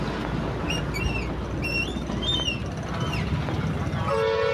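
Low, steady engine rumble of idling vehicles, with a multi-tone vehicle horn sounding for about a second near the end.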